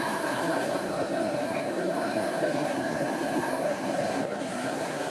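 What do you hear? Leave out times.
Jet engine of a radio-controlled MiG-15 (Lim-1) model running while the model taxis. It makes a steady loud rush with a thin high whine that rises and falls several times.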